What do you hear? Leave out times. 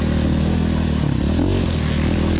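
Enduro motorcycle engine revving hard, its pitch climbing and dropping back over and over as the rider accelerates and shifts, with no let-up.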